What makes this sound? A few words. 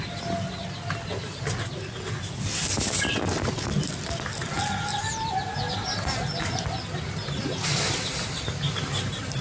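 animal calls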